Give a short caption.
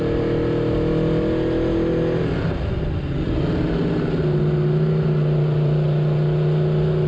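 Aprilia Tuono V4 Factory's V4 engine heard from onboard, rising in pitch on several pulls and dropping back between them.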